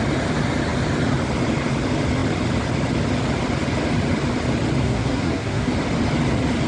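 Lasifashaj waterfall heard from close by: a heavy, powerful torrent of water pouring over rock as one steady, deep, unbroken rush of noise.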